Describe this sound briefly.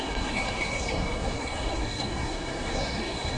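Mountain bike rolling along an asphalt path.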